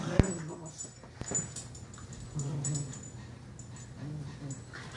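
A dog making low whining, grumbling sounds while play-fighting with a cat. There is a sharp knock about half a second in.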